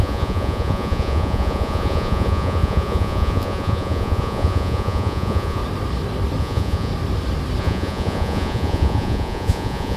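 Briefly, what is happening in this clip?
Hankyu train running between stations, heard from inside the car.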